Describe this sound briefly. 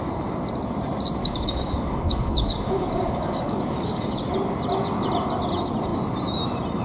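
A songbird singing in short, high, varied phrases, repeated several times with pauses between, over a steady low rumble of distant suburban traffic.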